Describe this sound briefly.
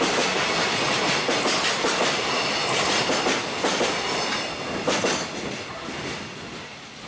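Container flat wagons of a freight train rolling past, their wheels clattering rapidly over rail joints and the points of a junction.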